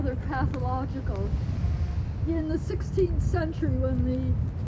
Rome, Clivo di Rocca Savella - lunatic woman
(binaural)
came across a woman living in a makeshift tent in the bushes of this back street. every day she was waling along the road, carrying a bunch of weeds and a stick, out of the blue talking to passer-bys about different concepts. each "listener" heard a different story. she was smoothly changing topics in a blink of an eye as if it was one story. some people were running away scared of her, some were trying to get into the conversation. you could tell she had gone off her rocker yet her words and ideas were coherent and educated although. sometimes very abstract and out of this world. here only a short excerpt.
Rome, Italy